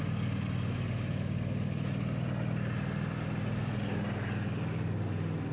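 Small engine of a homemade tracked vehicle built on Toro zero-turn mower hydrostatic drives, running steadily under way as it drives off, a little fainter toward the end.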